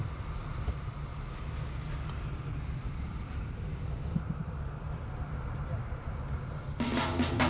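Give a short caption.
Steady low drone of airliner engines heard inside the passenger cabin.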